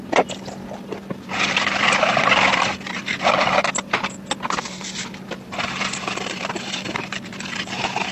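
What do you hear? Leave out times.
Wire hand whisk beating chocolate cake batter in a plastic bowl: faint swishing and scraping strokes that come and go in patches.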